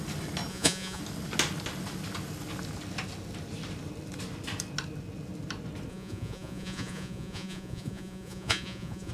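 Metal utensils clinking against pots and dishes with a few scattered sharp clicks, as soup is ladled out over a steady low hum.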